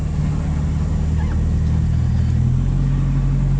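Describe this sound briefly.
A vehicle's engine and tyre noise, heard from inside the cabin while it drives along a winding paved road.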